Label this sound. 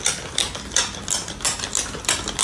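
animal claws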